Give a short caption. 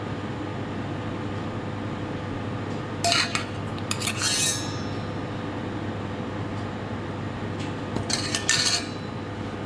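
A metal spoon clinking and scraping against a stainless steel bowl while tomato pieces are spooned out, in short bursts at irregular intervals, over a steady background hum.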